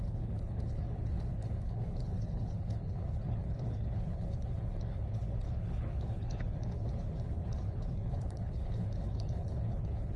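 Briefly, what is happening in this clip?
Steady low rumble of wind buffeting a bike-mounted camera's microphone as a bicycle rides along a wet road, with the hiss of tyres on wet asphalt underneath.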